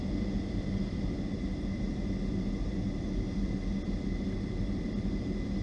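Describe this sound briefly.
Boeing 757-200's Rolls-Royce RB211 jet engines idling, heard from inside the passenger cabin: a steady low rumble with a thin, even whine over it, while the aircraft sits still waiting to take off.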